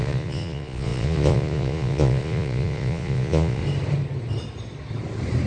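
Reverse vending machine's back-room machinery running with a steady low hum that eases a little after four seconds, with three sharp clinks, most likely containers dropping into the collection bins.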